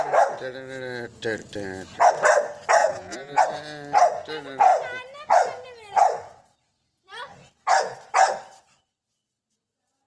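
Pit bull barking repeatedly, about a dozen loud barks roughly half a second apart, breaking off near the end.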